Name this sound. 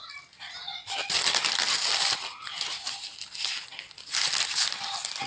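food wrapper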